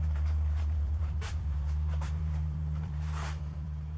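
Low, steady engine hum of a motor vehicle, loud, swelling about half a second in and slowly fading, with a few short sharp sounds over it.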